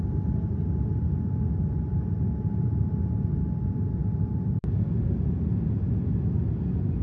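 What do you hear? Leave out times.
Steady low cabin noise of a Boeing 787-10 airliner in flight, engines and airflow heard from inside the cabin.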